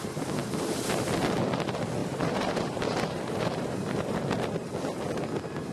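Wind buffeting the microphone over the rush of water past a boat's hull as it runs through rough, choppy sea, with scattered sharp splashes.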